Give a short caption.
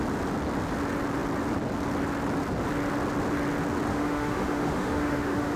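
Electric motor and spinning propeller of a radio-controlled model airplane, heard from its onboard camera: a steady drone holding one constant pitch, over a loud rush of airflow noise.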